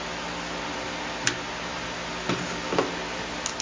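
A few light clicks and taps of hands handling a clay-covered foam-and-wire sculpture armature: one sharp click about one and a half seconds in, a couple more near the end, over a steady electrical hum.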